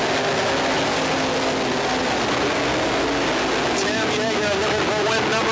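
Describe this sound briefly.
A field of IMCA dirt modified race cars racing around a dirt oval. Several V8 engines overlap, their pitch rising and falling as the cars brake into the turns and accelerate out of them.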